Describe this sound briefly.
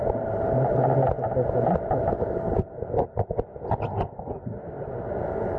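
Steady underwater hum with a constant droning tone, overlaid with fine crackling and clicks.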